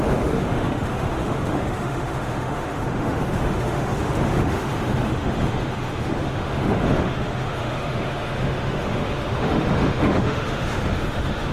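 Strong wind buffeting the microphone on a ferry's open deck, gusting harder twice, about seven and ten seconds in, over a steady low hum from the ship.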